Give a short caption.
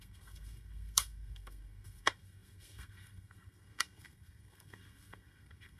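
Scattered clicks and light knocks of a Kel-Tec RFB rifle's polymer and metal parts being handled and pressed together as the trigger assembly is pushed down into the stock, with a faint low rumble of hands moving on the gun.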